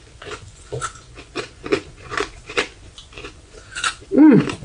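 Crunchy baked Parmesan cheese crisps (Whisps Bacon BBQ) being chewed with the mouth closed, about two to three crisp crunches a second. Near the end, a short vocal sound that falls in pitch.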